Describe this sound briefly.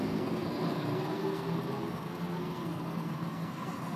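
Heavy factory machinery running, in several abrupt cuts.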